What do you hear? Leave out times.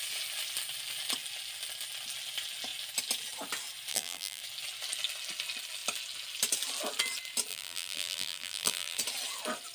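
Sliced onions sizzling in hot oil in a metal kadhai, stirred with a metal spatula that clicks and scrapes against the pan now and then.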